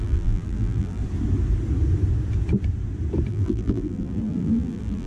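Steady low rumble of wind on the microphone, with a few light clicks from handling about two and a half to four seconds in.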